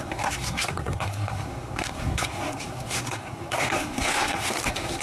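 Metal tongs clicking and scraping as grilled tortillas are lifted off a charcoal grill grate and stacked in an aluminium foil pan: a string of irregular sharp clicks.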